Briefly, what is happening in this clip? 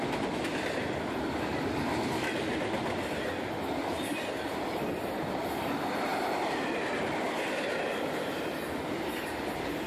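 Double-stack container and trailer cars of an intermodal freight train rolling past: a loud, steady rumble and clatter of steel wheels on the rails.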